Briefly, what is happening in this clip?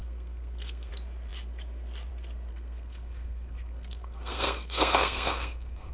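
Close-miked eating of yeolmu naengmyeon, cold noodles with crunchy young radish kimchi: steady chewing and crunching.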